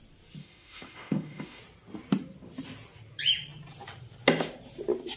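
A series of close knocks, bumps and rubbing as a cage and a wooden nest box are handled, with one short high parrot chirp partway through.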